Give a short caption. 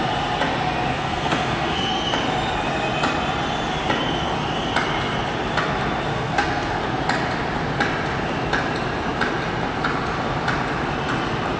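Soundtrack of a stage-performance film played through hall speakers.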